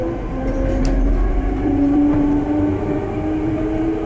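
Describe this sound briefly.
Hankyu 8300 series electric train, heard from inside the car, with its Toyo GTO VVVF inverter whining in several tones that climb slowly as the train gathers speed under power, over the running noise of the train.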